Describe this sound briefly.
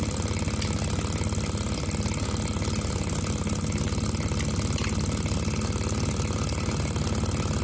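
Small model Stirling engine running steadily, its piston and flywheel giving an even, continuous mechanical hum.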